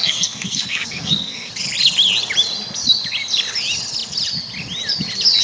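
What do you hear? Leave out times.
Many wild birds chirping and calling at once, a dense chorus of short, quick, mostly falling notes that never stops.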